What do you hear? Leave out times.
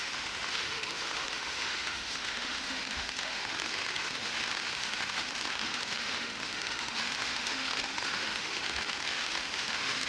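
Steady rain falling, a dense even wash of many small drop impacts.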